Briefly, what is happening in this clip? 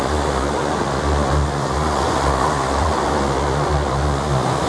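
JR Shikoku 2000 series diesel multiple unit pulling away from a platform, its diesel engines under load as the cars pass at low speed.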